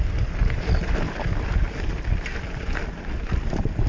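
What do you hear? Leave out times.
Mountain bike riding along a dirt singletrack: tyres rolling over dirt and stones and the bike rattling and knocking over bumps, with wind buffeting the microphone in a steady low rumble.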